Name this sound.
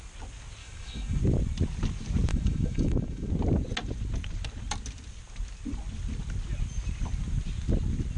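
wind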